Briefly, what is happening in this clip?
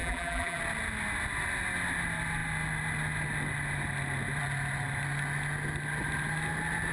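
2004 Yamaha R1's inline-four engine at speed on a race track, its pitch rising and falling as it is ridden through the gears and corners.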